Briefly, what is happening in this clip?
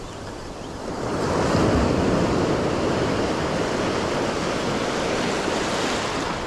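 Shallow surf washing in and breaking around the angler's legs.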